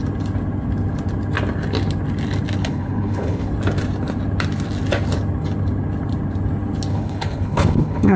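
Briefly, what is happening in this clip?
A few sparse snips of scissors through a printed sticker sheet, with light rustling as the cut-out is handled, over a faint steady hum.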